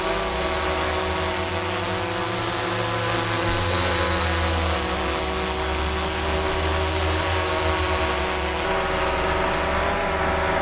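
DJI Mavic Pro quadcopter hovering on LED low-noise propellers: a steady buzzing whine of several tones at once, wavering slightly in pitch.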